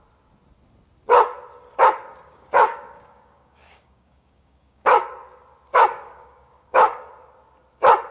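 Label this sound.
dog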